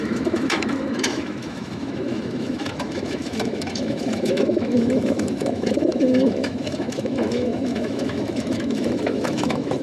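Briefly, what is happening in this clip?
Many racing pigeons cooing together in the crates of a pigeon transport truck, a dense steady cooing chorus with scattered sharp clicks and knocks.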